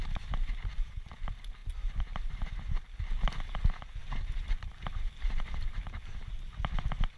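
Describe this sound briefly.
Specialized Turbo Levo electric mountain bike riding fast down a rough dirt trail: a continuous low rumble of tyres on the ground, with frequent irregular knocks and rattles as the bike jolts over bumps.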